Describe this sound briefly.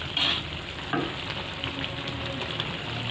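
Sayur krecek sizzling in a pan, stirred with a spatula.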